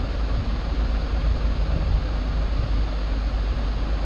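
Steady low hum with even hiss, the recording's background noise, with no distinct events.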